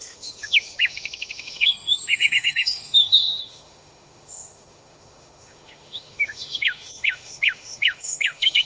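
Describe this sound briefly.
Songbird singing in bursts of rapid trills and quick falling notes.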